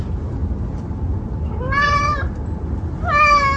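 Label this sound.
cat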